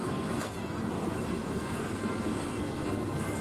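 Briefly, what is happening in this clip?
Norfolk Southern freight train of covered hoppers and tank cars rolling past close by, its wheels clacking steadily over the rail joints, with a faint steady high tone underneath.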